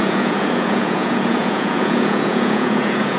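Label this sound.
outdoor ambience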